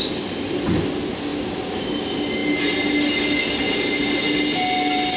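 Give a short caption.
JR Freight EF510 electric locomotive moving slowly past with its train.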